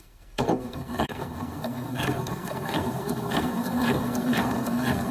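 Domestic sewing machine starting up after a short pause and running steadily, topstitching an overlocked seam flat, with a steady hum and light clicking from the needle.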